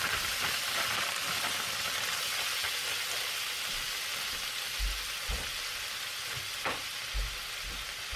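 Broccoli florets sizzling in a frying pan of hot fat and garlic, a steady hiss loudest just after they go in and easing off slowly. A couple of light knocks near the end.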